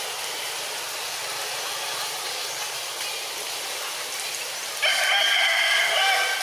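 A loud call about five seconds in, held for about a second and a half on steady pitches, over a steady outdoor background hiss.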